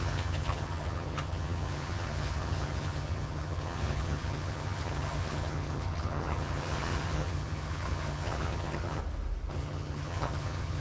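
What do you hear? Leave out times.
Wind buffeting the camera microphone as a steady low rumble, over the hiss and splash of water churning along the boat's stern.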